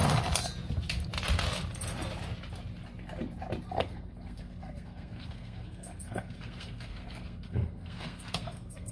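A hand rattles through dry kibble in a stainless steel bowl and scatters it onto a tile floor, then a dog picks up and chews the kibble in scattered small clicks and crunches.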